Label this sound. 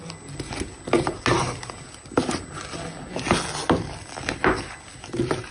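spatula stirring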